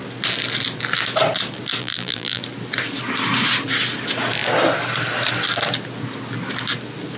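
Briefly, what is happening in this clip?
Toothpick point scratching and crunching into a styrofoam block as a shape is carved into it: a faint, irregular run of short scratchy crackles.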